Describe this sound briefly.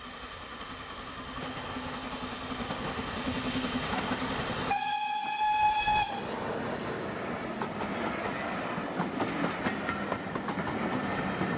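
BR Standard 4MT 4-6-0 steam locomotive approaching and growing steadily louder.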